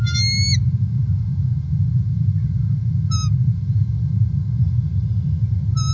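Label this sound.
bald eagle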